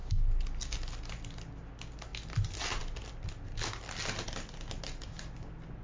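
Gloved hands handling a pack of baseball trading cards: the pack wrapper and cards crinkle and rustle in a few short bursts, with a soft thump near the start.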